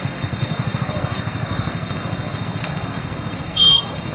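A small vehicle engine running with a steady low pulsing, and a short, loud electric horn beep near the end.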